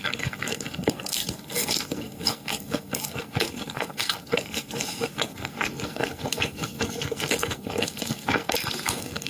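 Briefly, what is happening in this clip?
Close-miked eating: wet chewing and smacking mouth sounds, a rapid irregular run of small clicks and squelches, with a few louder bursts.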